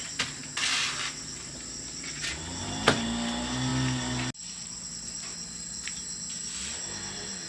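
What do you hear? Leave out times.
Insects trilling steadily at a high pitch.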